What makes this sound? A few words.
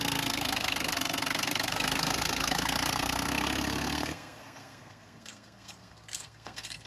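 tractor engine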